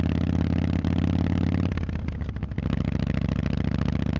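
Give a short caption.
Harley-Davidson Forty-Eight's air-cooled V-twin through Vance & Hines exhaust pipes. It runs at low revs with a pulsing exhaust beat.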